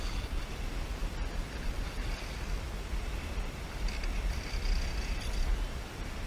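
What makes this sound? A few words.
fishing reel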